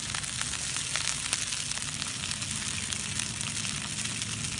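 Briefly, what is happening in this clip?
Sauce sizzling in a pan over an open wood fire.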